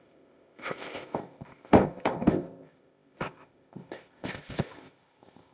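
Plastic tub of Cascade Platinum dishwasher pods being handled and opened: rustling and several sharp plastic clacks and knocks, loudest about one and a half seconds in, as the hinged lid is flipped open and a hand reaches in among the pods.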